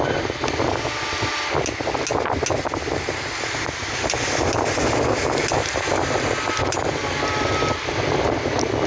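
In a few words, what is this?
backup alarm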